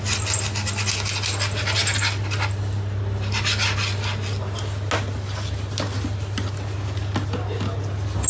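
Plastic litter scoop scraping across a tiled floor in short scratchy strokes, then three sharp taps against the tiles about halfway in, near the end and just before it.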